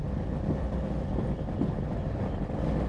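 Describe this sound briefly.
Loud, steady low rumble of the ghost-train ride carriage's journey, with a faint steady hum over it.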